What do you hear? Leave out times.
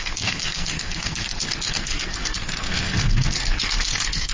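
Aerosol spray paint can rattling.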